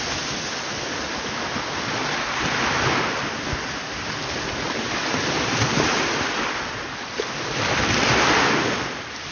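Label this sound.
waves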